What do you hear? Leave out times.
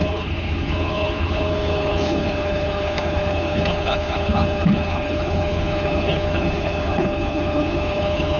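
Steady multi-tone electric whine of radio-controlled model construction machinery, the hydraulic pump and drive motors, as a model tracked excavator drives down a hook-lift truck's ramp and works its boom.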